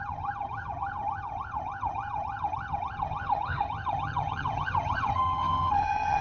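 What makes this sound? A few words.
fire engine siren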